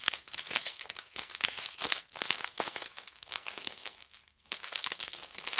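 Clear plastic zip-lock bags of diamond painting drills crinkling as they are handled, with a brief pause a little after four seconds.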